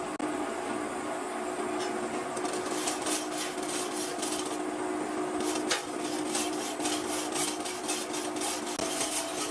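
Hand-tool rasping strokes on a metal propeller casting, repeating about three times a second from a couple of seconds in, with one sharper click about six seconds in, over a steady machine hum.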